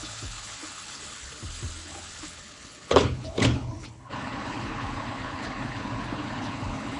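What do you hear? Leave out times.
Onion-tomato masala sizzling in a non-stick kadai.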